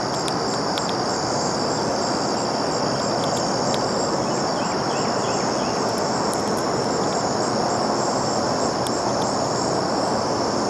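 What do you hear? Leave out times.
Crickets trilling in a steady, high-pitched chorus that never lets up, over an even background hiss.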